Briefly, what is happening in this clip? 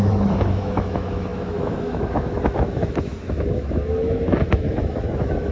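Passenger ferry's engines running with a steady low drone, under wind buffeting and crackling on the microphone and the rush of water along the hull.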